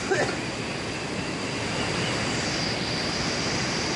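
Steady rush of flowing water from a small rocky forest stream, with a thin, steady high tone over it.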